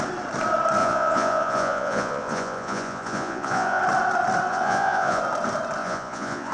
Serra Dourada, Jogo do Vila Nova F.C.
Jogo do Vila Nova serie B
Goiânia - Goiás, Brazil, August 2009